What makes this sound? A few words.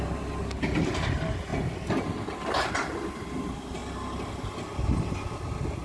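reversing alarm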